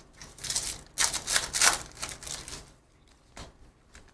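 A foil-wrapped baseball card pack being torn open and its wrapper crinkled, several short crackly rustles in the first two and a half seconds.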